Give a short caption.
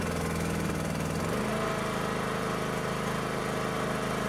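Small engine of a micro excavator running steadily while its hydraulic boom is worked to lift a heavy milling machine.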